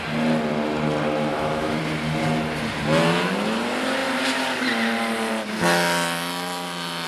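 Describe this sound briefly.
Mercedes-Benz W123 saloon's engine revving as it is driven hard through tight turns. The engine note climbs and falls several times, with sudden drops as the throttle is lifted or the gear changes.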